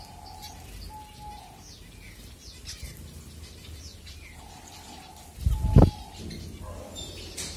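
A flock of zebra finches calling with many short, high chirps while feeding together. A brief low rumble about six seconds in is the loudest sound.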